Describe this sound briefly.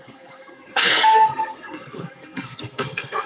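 Computer keyboard typing.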